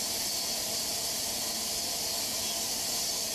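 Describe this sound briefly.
BR Standard Class 9F 2-10-0 steam locomotive standing in steam, hissing loudly and steadily.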